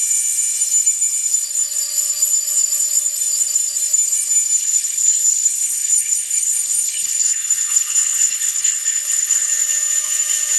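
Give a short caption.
High-speed rotary engraving handpiece whining steadily as its burr grinds into glass, with a gritty rubbing over the constant high tone.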